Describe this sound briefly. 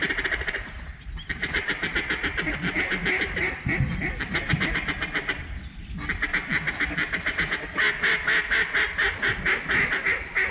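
Mallard-style duck calls blown in long runs of rapid quacking and feeding chatter, broken by brief pauses: hunters calling to ducks over their decoys.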